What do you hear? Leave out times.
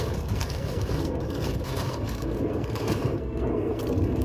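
Plastic wrapping crinkling and rustling as strut bar parts are pulled out of their bags and sleeves.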